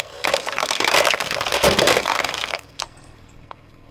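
Car tyre rolling over a row of hollow plastic toy eggs, crushing them one after another: a dense run of cracks and crunches lasting about two and a half seconds, then one last crack.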